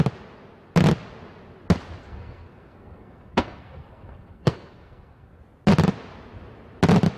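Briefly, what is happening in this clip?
Daytime aerial fireworks shells bursting in a long, irregular series of sharp bangs.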